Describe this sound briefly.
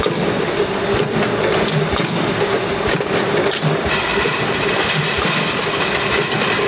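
Automatic jar filling and capping machine running: a steady mechanical hum with frequent sharp clicks and knocks as the star wheel indexes the jars and the capping heads work.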